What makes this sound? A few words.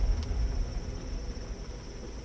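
camera handling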